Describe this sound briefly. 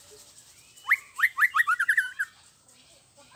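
Male white-rumped shama singing in about five loud bursts of varied, quick whistled phrases and rapid trills, with short pauses between them.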